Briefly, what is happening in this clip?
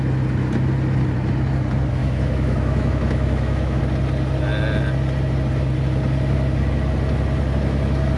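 Engine and road noise heard inside a truck cab while driving: a steady low hum under an even rumble, with no change in speed or gear.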